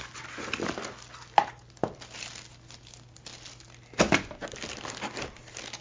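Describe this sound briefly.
Plastic packaging sleeve crinkling and rustling in irregular bursts with scattered sharp crackles, as a stick vacuum's extension tube wrapped in it is handled and lifted out of a cardboard box.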